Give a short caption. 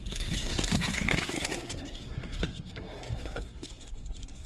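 A small largemouth-type bass being reeled to the boat and lifted aboard.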